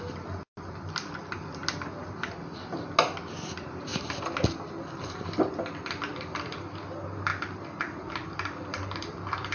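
Mustard seeds and cumin frying in hot oil in a small tempering pan, crackling and popping irregularly. The sound cuts out completely for a moment about half a second in.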